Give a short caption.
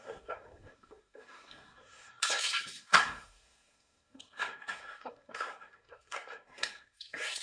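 A child rinsing his mouth with water from a cup and spitting into a bathroom washbasin, in a series of short wet bursts with pauses between them.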